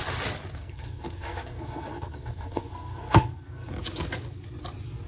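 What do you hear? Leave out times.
A gift package of cookies being torn open by hand.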